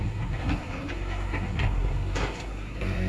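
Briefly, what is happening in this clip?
Diesel engine of heavy earth-moving machinery running, with scattered knocks and clatter in the first part.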